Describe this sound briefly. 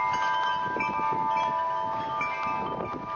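Wind chimes ringing irregularly at several pitches, their notes overlapping and sustained, with gusts of wind buffeting the microphone.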